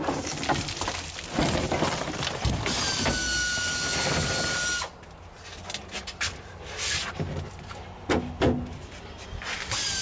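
Knocking and rustling as the ribbed rubber trunk mat of a Mercedes W115 is pulled up and handled. In the middle a power tool runs with a steady whine for about two seconds, and it starts again near the end.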